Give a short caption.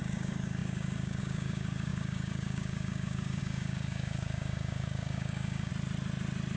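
Toyota MR2's 2.0-litre twin-cam sixteen-valve four with a large CX Racing 50-trim turbo and an open dump, no exhaust, idling steadily.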